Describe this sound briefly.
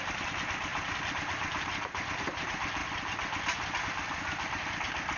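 Single-cylinder diesel engine of a công nông, a Vietnamese two-wheel tractor hauling a trailer, running steadily with a fast, even firing beat.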